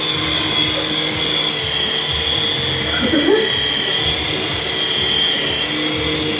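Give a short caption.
Small remote-control toy helicopter in flight, its electric motor and rotor giving a steady high-pitched whine.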